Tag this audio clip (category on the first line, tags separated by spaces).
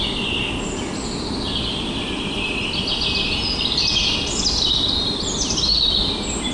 Soundscapes > Nature
data-to-sound field-recording natural-soundscape weather-data modified-soundscape Dendrophone artistic-intervention sound-installation raspberry-pi alice-holt-forest phenological-recording soundscape nature